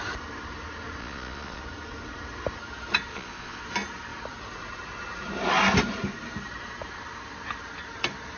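Handling noise from a metal DC gearmotor being moved about on a workbench: a few sharp clicks and knocks, and a louder brief rush of scraping about six seconds in, over a steady background hum. The motor itself is not running.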